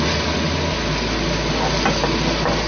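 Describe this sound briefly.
Chopped garlic, onion and ginger frying in oil in a nonstick wok, a steady sizzle, while a wooden spoon stirs them.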